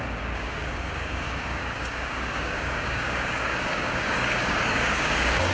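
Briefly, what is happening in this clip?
Street traffic: road vehicles with engines running and tyres on the road as they drive past, among them a motorhome.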